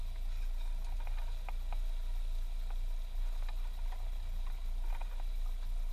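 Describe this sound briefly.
Boat engine running steadily with a low rumble while the boat moves slowly.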